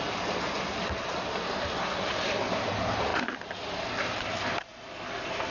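Rustling and rubbing handling noise from a handheld camera being moved about on a desk, with a couple of sharp clicks and knocks about half a second in and about three seconds in.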